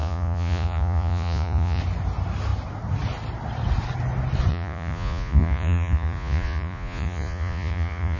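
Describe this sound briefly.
Wind buffeting the microphone outdoors.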